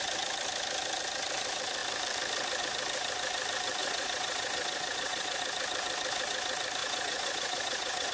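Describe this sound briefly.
Volvo V50's 2.0-litre four-cylinder turbodiesel idling steadily, heard close up under the bonnet. It is being run just after a fuel filter change to purge air bubbles still in the fuel system.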